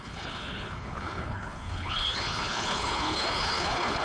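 Electric motor of a radio-controlled monster truck whining as it drives, the whine rising in pitch from about halfway in as the truck speeds up, over a steady background hiss.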